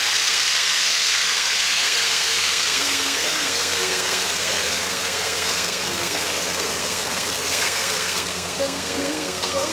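Wet food dropped into a wok of hot oil, deep-frying with a loud sizzle that starts all at once and slowly settles as the oil foams up.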